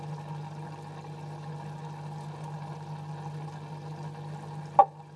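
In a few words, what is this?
tree frog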